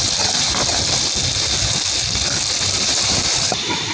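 Onion, tomato and spice masala sizzling in hot ghee in a karahi while a steel ladle stirs it, with a few scrapes of the ladle. The sizzle cuts off suddenly near the end, followed by one brief knock.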